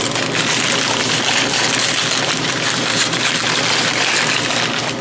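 Brown paper bags rustling and crinkling as they are opened by hand, over a steady hiss of background noise.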